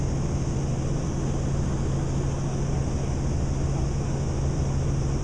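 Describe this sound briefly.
Helicopter noise heard inside the cabin in flight: a steady, loud drone of rotor and engine with a strong low hum and a hiss above it.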